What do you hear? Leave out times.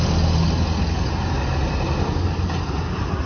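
A large road vehicle passes close by.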